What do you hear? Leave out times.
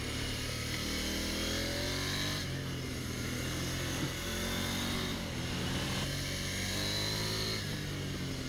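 KTM 890 Duke R's parallel-twin engine revving hard on a track lap, its pitch climbing and dropping several times as the rider shifts and rolls on and off the throttle through the corners.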